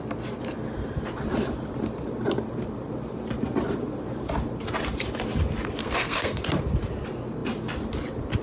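Pokémon trading cards and plastic packaging handled at the table: faint rustling and crinkling, with a few sharper plastic crackles about two-thirds of the way in.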